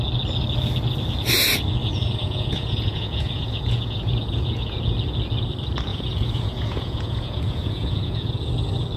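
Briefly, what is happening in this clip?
Evening insect chorus: a steady, high-pitched chirring over a low steady hum.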